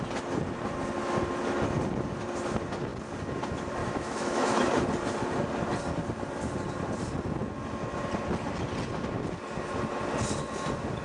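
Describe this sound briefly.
Passenger train running along curving track, heard at an open window: a steady rumble of wheels on rails with wind noise.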